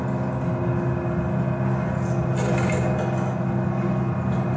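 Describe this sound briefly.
Film soundtrack of WWII landing craft approaching the beach: a steady engine drone made of several held low tones.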